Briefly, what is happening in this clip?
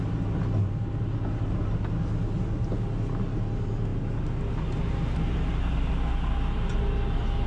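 A motor yacht's engines running steadily at low speed during docking.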